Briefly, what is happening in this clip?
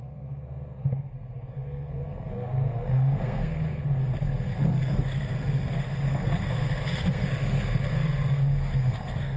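Subaru WRX engine running hard under acceleration as the car is driven on a dirt rally course.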